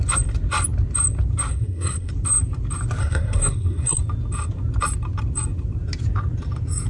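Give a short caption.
Short, light clicks from a metal back-glass clamp press being handled.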